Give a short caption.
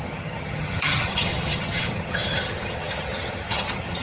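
Folded paper being handled and crinkling as a paper banana bunch is picked up.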